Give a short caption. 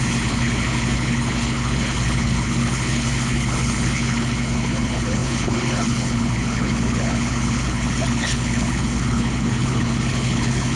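1991 Sampo-Rosenlew 130 combine harvester working through standing winter barley: its diesel engine and threshing machinery drone on at a steady pitch.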